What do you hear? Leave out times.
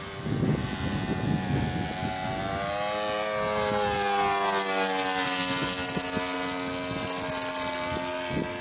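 Saito 82 four-stroke glow engine of a Seagull Super Decathlon radio-control model plane in flight, spinning a 13x6 propeller.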